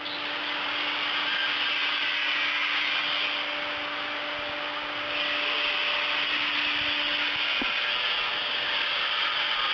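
Steady rasping hiss of a workshop power tool running. A low steady hum under it stops with a click about seven and a half seconds in.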